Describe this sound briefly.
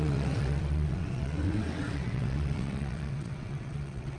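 A steady low machine hum.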